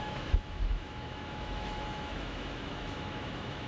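Steady downtown city background noise with a faint steady tone running through it. Two short low bumps come about half a second in and again just before a second in.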